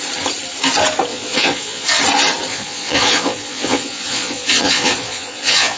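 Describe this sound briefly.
A spoon scraping and stirring through onion-tomato masala frying in a pot, in irregular strokes over a steady sizzle of hot oil.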